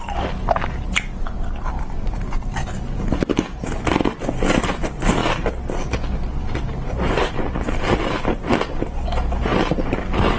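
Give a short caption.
Green matcha ice cookies being bitten and chewed: a dense, unbroken run of sharp, crackly crunches as the ice breaks between the teeth.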